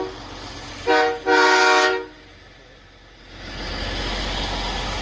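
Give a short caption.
Peterbilt semi tractor's 565-horsepower Cummins diesel running steadily as the truck rolls slowly forward.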